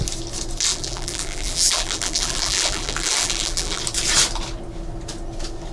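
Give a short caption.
A foil trading-card pack being torn open by hand, the wrapper crinkling as the cards are pulled out, in a run of short rasps.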